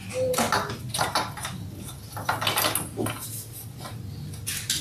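Light metallic clinks and short scrapes, in a few small clusters, as a motorcycle exhaust pipe and its mounting bolts are handled and set in place by hand.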